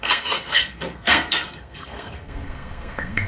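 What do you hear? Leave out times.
Tableware clinking.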